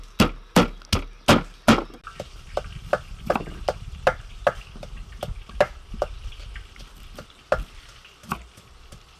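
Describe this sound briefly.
Wooden pestle pounding garlic cloves and red chilies in a wooden mortar.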